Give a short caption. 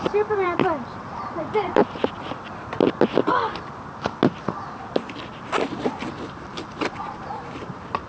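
Handling noise from a handheld camera: irregular sharp clicks and knocks scattered throughout, with faint talking in the background.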